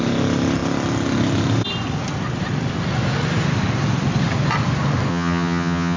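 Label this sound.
engine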